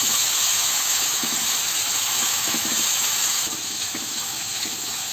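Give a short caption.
Ginger-garlic paste sizzling in hot oil in an aluminium kadai while a spatula stirs it: a steady frying hiss with a few faint scrapes of the spatula on the pan.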